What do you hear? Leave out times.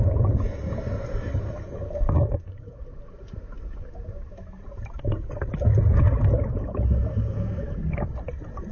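Scuba regulator breathing heard underwater.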